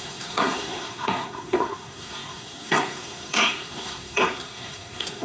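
A spatula stirring chopped radish leaves in a kadhai, with about six sharp knocks of the spatula against the pan at irregular intervals. The loudest knock comes nearly three and a half seconds in.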